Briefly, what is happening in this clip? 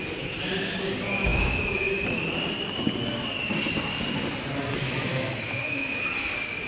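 Electric motor and gears of a 1/12-scale Mardave V12 radio-controlled car whining, the pitch rising and falling as it speeds up and slows through the corners.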